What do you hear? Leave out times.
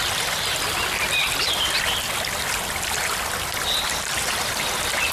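Small birdbath fountain trickling steadily, with irregular light splashes as a California scrub jay bathes in the shallow water.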